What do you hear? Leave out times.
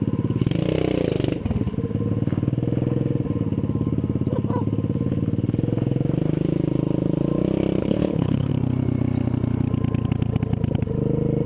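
125cc Zongshen pit bike's single-cylinder four-stroke engine running while being ridden.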